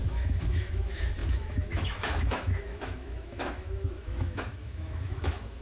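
Handling noise from a handheld camera, with a constant low rumble and a string of knocks roughly a second apart.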